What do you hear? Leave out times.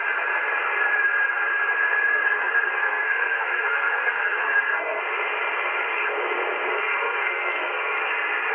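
AOR AR8600 communications receiver in upper sideband mode being tuned slowly up through the 2–4 MHz shortwave band: steady band static through the narrow sideband filter.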